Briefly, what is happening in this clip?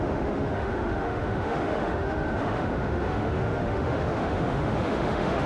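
Onboard sound of an AR Pro 1000 flying wing in flight: loud, steady wind rush over the airframe and microphone.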